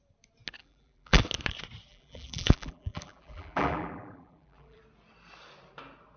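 Handling noise close to the microphone: a few clicks, then about two seconds of loud crackling and rustling with sharp knocks, followed by a fading swish and softer rustles.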